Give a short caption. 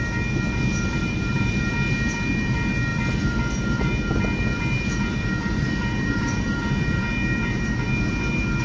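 Long freight train of loaded oil tank cars rolling steadily through a grade crossing: a continuous low rumble of wheels on rail, with several steady high-pitched tones over it, heard from inside a car's cabin.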